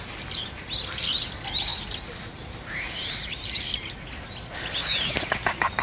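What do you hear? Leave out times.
Small birds chirping and twittering over a steady low background rumble.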